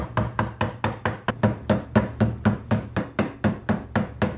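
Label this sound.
hammer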